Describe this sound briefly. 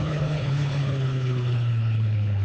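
Honda CBR1000RR's inline-four engine under way on the road.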